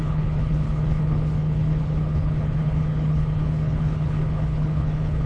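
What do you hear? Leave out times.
Steady cockpit noise of a Bombardier Challenger 350 business jet in the climb after takeoff: engine and airflow noise with a strong, steady low hum.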